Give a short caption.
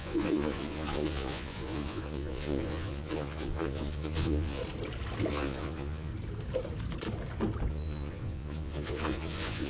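Small waves slapping and washing against the hull of a drifting bass boat, over a steady low rumble, with scattered sharp knocks on the boat.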